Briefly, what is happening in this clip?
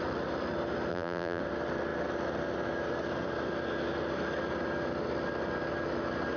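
Steady, loud drone of running drilling-rig machinery, with a constant hum that holds level throughout.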